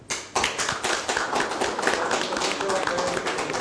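An audience applauding. Many hands clapping at once, starting about half a second in after a brief lull, with faint voices underneath.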